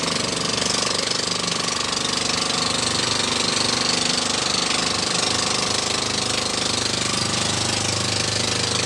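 Engine of a motorized outrigger boat (bangka) running loud and steady while the boat is under way at speed.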